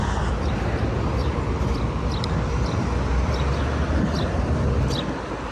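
Steady outdoor noise of road traffic and wind on the microphone, a low rumble, with faint light clicks recurring about every half second.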